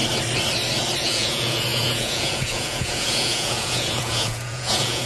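Bissell Helix vacuum running with its crevice tool drawn over car floor carpet, a steady motor hum and rushing suction, picking up dirt and small wood pieces. The suction sound briefly drops about four and a half seconds in.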